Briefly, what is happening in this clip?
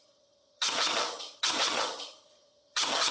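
G&G PCC45 electric airsoft gun firing single shots. There are a few spaced-out shots.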